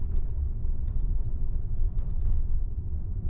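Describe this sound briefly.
Steady low road-and-tyre rumble inside the cabin of an electric Tesla Model X driving at low speed.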